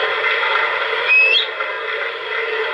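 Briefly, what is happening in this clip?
Sound system of a standing MTH O-gauge N&W J-class model steam locomotive playing its idle sounds through a small onboard speaker.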